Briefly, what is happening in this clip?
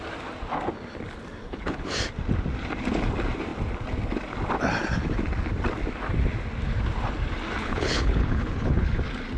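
Wind buffeting the camera microphone as an electric mountain bike rides down a dirt singletrack, with tyre rumble on the dirt and a few sharp knocks and rattles from the bike over bumps.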